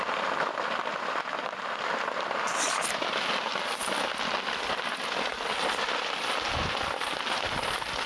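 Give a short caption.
Grass-and-brush field fire crackling and popping in a dense, continuous stream.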